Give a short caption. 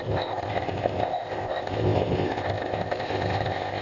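Electric drive motors and gearboxes of an FRC competition robot running and rattling as the robot drives and turns, heard through a camera mounted on its frame.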